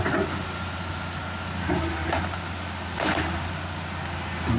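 Cat 315C hydraulic excavator's diesel engine running steadily with a low hum, heard at a distance, with a few sharp clicks, the loudest about two and a half seconds in.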